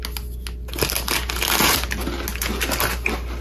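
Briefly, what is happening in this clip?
Cookie packaging, a plastic bag and paper inner packet, being torn open and crinkled by hand.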